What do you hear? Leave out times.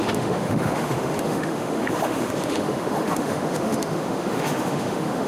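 A kayak being paddled slowly over calm water: a steady wash of water along the hull, with scattered small ticks and splashes throughout.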